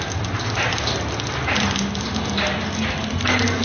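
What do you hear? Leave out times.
Steady rain falling on a wet hard surface: an even hiss of drops with sharper single splashes scattered through it.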